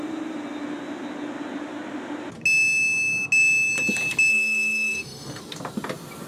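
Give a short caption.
Class 350 Desiro electric train standing at the platform with a steady low hum.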